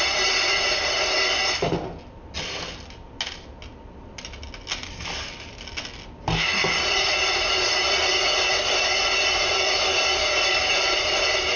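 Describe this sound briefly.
Freshly roasted coffee beans rattling and sliding around in a metal saucepan that is kept in motion to cool them, a dense continuous rattle.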